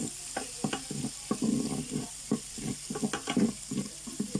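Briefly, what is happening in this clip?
Margarine sizzling as it melts in a nonstick pan, a steady hiss, while a wooden spatula stirs and knocks against the pan.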